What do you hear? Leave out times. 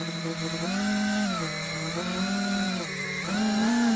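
Mini FPV quadcopter's brushless motors and propellers whining, heard through its onboard camera.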